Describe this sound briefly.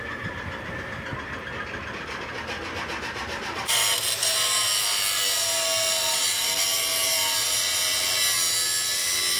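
Angle grinder with a cut-off disc cutting into the steel barrel of a hydraulic cylinder.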